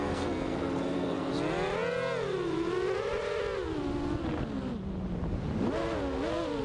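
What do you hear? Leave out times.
Diatone Tyrant 215 racing quadcopter's brushless motors whining, their pitch rising and falling with the throttle.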